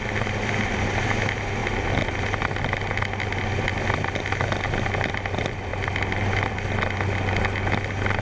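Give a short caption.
Kawasaki Concours 14 motorcycle's inline-four engine running at a steady cruising speed, a low steady hum under heavy wind and road rush on the microphone.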